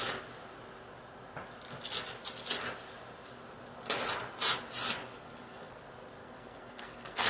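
Wrapping paper and a small cardboard toy box rustling and scraping in a toddler's hands, in several short bursts.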